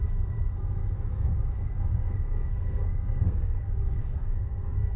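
Uijeongbu Light Rail car, a rubber-tyred VAL automated train, running along its guideway, heard from inside the cabin. A steady low rumble with a thin, steady high whine over it.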